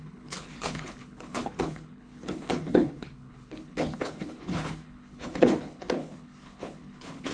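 Large kitchen knife chopping down through a baked pizza's crust onto the board beneath, a run of uneven knocks roughly two a second, used in place of a pizza cutter.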